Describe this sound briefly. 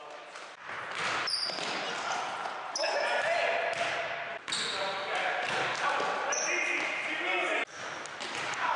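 Basketballs bouncing on a hardwood gym floor, the impacts echoing around a large hall, with players' voices calling out between them.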